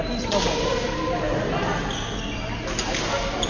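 Badminton rackets striking a shuttlecock in a rally: a sharp crack about half a second in, and two more quick hits near the end, over chatter in the hall.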